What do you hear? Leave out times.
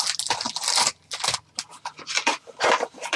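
Hands opening a trading-card hobby box.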